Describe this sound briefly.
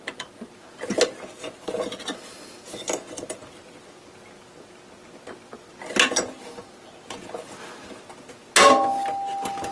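A hand pop-rivet tool being worked on a dryer drum glide in its sheet-metal bulkhead: repeated clicks and metallic clinks as the tool is fitted and squeezed.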